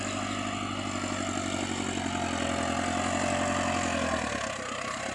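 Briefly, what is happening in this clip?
Massey Ferguson 375 tractor's diesel engine running hard under heavy load as it pulls a 13-tine cultivator set at full depth.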